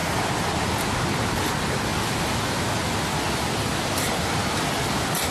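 Steady, even rush of a waterfall, with a couple of faint clicks in the second half.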